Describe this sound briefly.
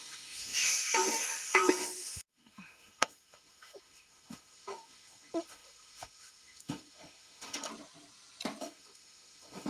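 Sticks of firewood being handled and pushed into a small metal cookstove under a pot.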